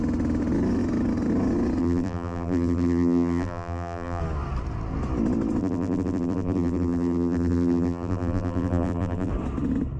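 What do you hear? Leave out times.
Yamaha YZ125X single-cylinder two-stroke dirt bike engine under hard riding, the revs climbing in repeated rising sweeps and dropping away as the throttle is opened and shut.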